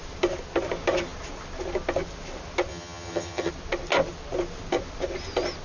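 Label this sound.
tapping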